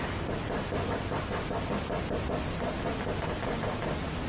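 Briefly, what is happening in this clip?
Faber-Castell Polychromos coloured pencil shading on hot-press watercolour paper in quick, short, repeated strokes.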